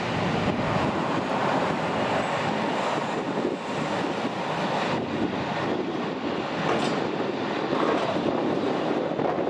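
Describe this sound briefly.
Jet engines at taxi power.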